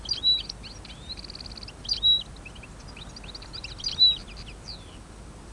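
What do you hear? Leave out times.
European goldfinches singing and calling: a continuous high, fast twittering with buzzy trills, and several louder notes standing out now and then.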